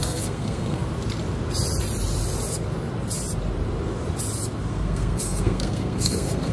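Aerosol spray-paint can hissing in a series of bursts of uneven length, one lasting about a second and several short ones, as paint is sprayed onto a wall, over a steady low rumble.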